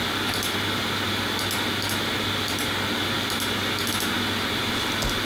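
About a dozen soft, irregular clicks from working a computer's keyboard and mouse, over a steady low hum.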